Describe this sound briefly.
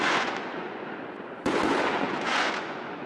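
Aerial firework shells bursting.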